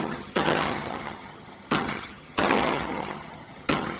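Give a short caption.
Aerial fireworks bursting overhead.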